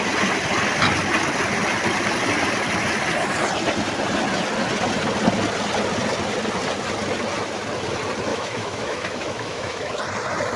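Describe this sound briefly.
Tubewell discharge pipe pouring a heavy stream of water into a concrete tank, a steady rushing splash.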